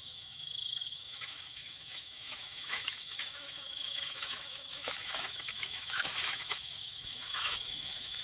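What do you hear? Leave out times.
Insects chirring in a steady high drone.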